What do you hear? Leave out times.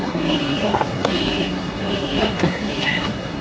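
Steady vehicle engine and traffic noise.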